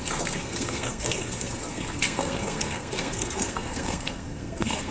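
A thin stream of bleach pouring from a plastic bottle into a large plastic basin of liquid soap mixture, with faint splashing as a wooden paddle stirs it.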